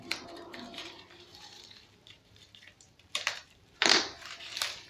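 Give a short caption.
Plastic courier mailer being cut with scissors and torn open, with rustling and crinkling of the wrapping.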